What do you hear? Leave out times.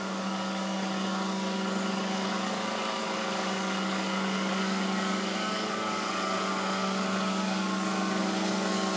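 Remote-controlled crop-spraying helicopter in flight.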